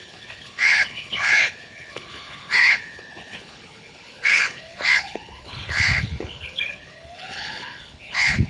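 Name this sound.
parakeet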